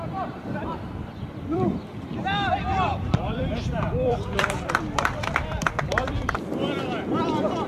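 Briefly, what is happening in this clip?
Footballers' shouts and calls across an open pitch during play.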